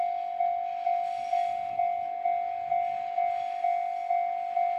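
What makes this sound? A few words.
level crossing bell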